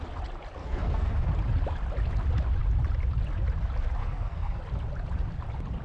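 Fast river water rushing through a rip, a steady noise, with gusts of wind buffeting the microphone as a low rumble that is strongest in the first half.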